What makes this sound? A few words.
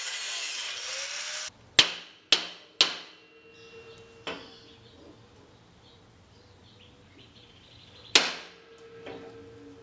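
hammer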